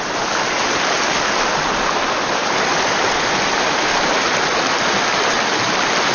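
Small mountain stream running fast over rocks in shallow whitewater riffles: a steady, even rush of water.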